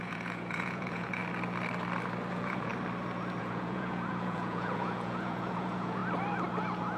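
An emergency vehicle siren in a fast yelp, rising and falling about three times a second. It comes in faintly about two and a half seconds in and grows clearer toward the end, over a steady low engine hum. A single sharp click sounds just after the start.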